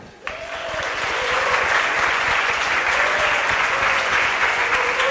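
Audience applauding, breaking out suddenly about half a second in and then holding steady as a dense clapping.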